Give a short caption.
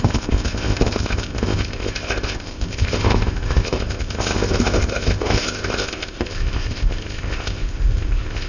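Mountain bike descending fast over a dirt and gravel trail: a steady rumble of tyres and wind on the microphone, broken by frequent rattles and knocks as the bike jolts over bumps and stones.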